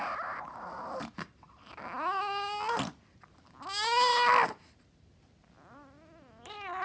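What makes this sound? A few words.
baby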